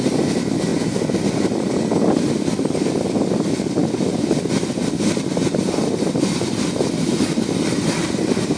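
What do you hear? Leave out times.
Indian Railways diesel locomotive's engine running steadily at close range, a loud continuous low rumble with a hiss above it.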